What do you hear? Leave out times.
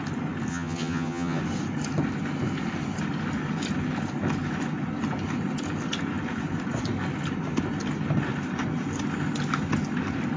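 Eating by hand: fingers pulling apart roast chicken and rice on a plate, with many small wet clicks and smacks, over a steady background hum.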